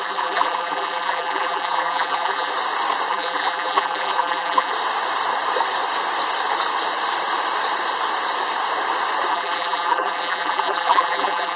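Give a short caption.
Small mountain stream running over rocks.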